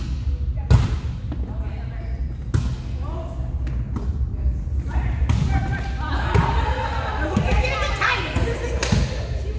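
Volleyball rally: a volleyball being struck by players' hands and forearms, sharp slaps every second or two that ring on in a large echoing gym, the loudest at the very start and about half a second in. Women's voices call out over the later hits.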